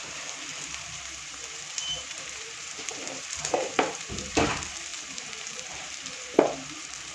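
Onions and green capsicum sizzling steadily in an aluminium kadai, with a few sharp knocks around the middle and a louder one near the end.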